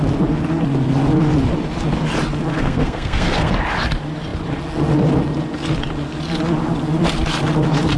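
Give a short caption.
A swarm of wild honey bees buzzing, a loud, dense, steady drone.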